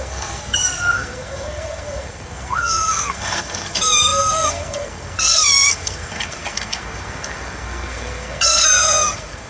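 Young tabby kittens meowing: about five high, thin mews with pauses between, some rising then dropping in pitch.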